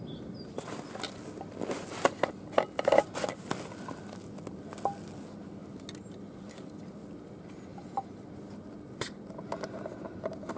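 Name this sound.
footsteps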